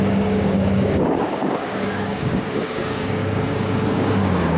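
Kubota DC70 combine harvester's diesel engine running steadily, with one short sharp noise about a second in; near the end the engine's pitch falls as it slows.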